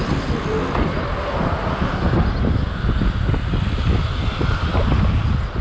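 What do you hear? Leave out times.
Bicycle ride in city traffic heard from a camera on the rider.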